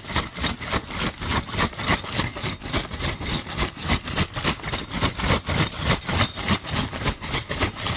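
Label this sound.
bottle caps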